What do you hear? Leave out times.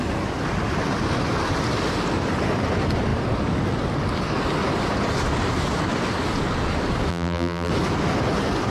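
Sea waves washing in with wind buffeting the microphone, a steady rushing noise throughout.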